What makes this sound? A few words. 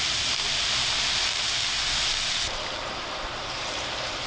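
chopping and frying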